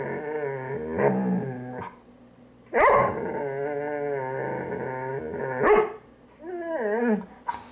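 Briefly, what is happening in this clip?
Black poodle growling and barking as it bites at a grooming brush.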